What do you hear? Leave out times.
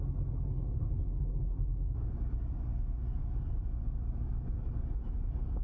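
Steady low rumble of a moving motor vehicle's engine and road noise, heard from on board.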